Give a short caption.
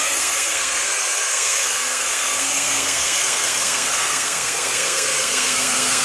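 Handheld electric belt sander running steadily as it sands a kamper-wood door panel, its motor whine wavering slightly in pitch as the strokes and pressure change.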